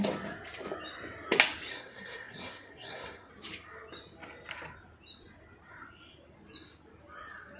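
Clear plastic jar with an orange screw cap being handled: the cap is fitted and the jar picked up, giving scattered plastic clicks and knocks, with one sharp clack about one and a half seconds in.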